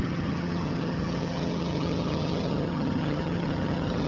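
Small motorboat's engine running steadily at cruising speed, a constant drone, with water rushing past the hull and wake.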